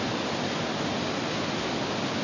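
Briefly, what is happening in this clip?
Edge sanding line running: a steady, loud mechanical noise of sanding machines and their dust extraction, with faint hum tones.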